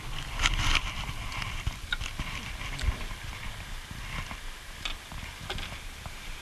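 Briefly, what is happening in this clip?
Wind rumbling unevenly on the microphone and water lapping at a small outrigger boat, with scattered light knocks and clicks.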